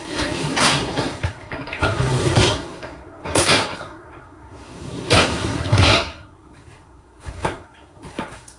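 Whirlpool WFO3P33DLXUK dishwasher racks being pushed back in on their runners: the cutlery tray and upper wire basket slide and rattle with dishes clinking, in four main pushes followed by a few lighter knocks near the end.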